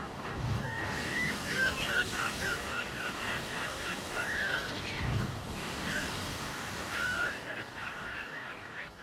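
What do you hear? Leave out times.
A flock of birds calling, many short overlapping cries, over a steady wash like surf.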